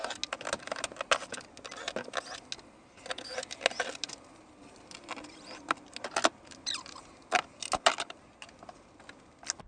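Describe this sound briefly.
Irregular clicks, knocks and clatter of hand work on a jet ski's plastic engine cover and its small screws and nuts. The clicks come thick and fast.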